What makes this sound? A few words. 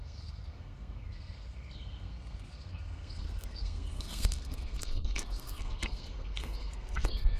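chewing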